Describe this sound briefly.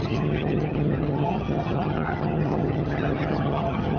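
Boeing AH-64 Apache attack helicopter's rotor and twin turbine engines during an aerobatic display flight, a steady loud rotor noise that shifts in pitch as the helicopter manoeuvres, with a public-address voice mixed in.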